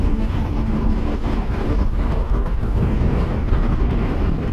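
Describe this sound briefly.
A powerboat running flat out on its outboard engines: a loud, steady rush of engine noise mixed with wind and water, under a faint constant hum.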